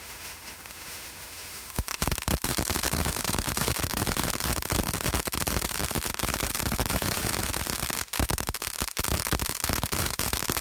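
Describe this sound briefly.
WISEGUY All-in-One Eruption firework fountain going off.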